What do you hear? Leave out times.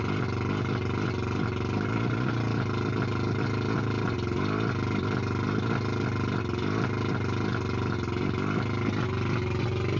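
1989 Mercury 100 two-stroke outboard motor running steadily at a fast idle of roughly 1200–1400 RPM.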